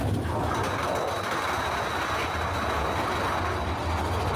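Big Thunder Mountain Railroad mine-train roller coaster rolling along its track: a steady rumble and rushing noise, with a thin high whine that comes in about a second in.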